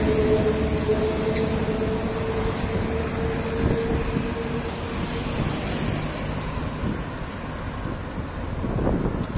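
Road traffic noise, with vehicles going by and a steady mid-pitched hum that fades out about five and a half seconds in.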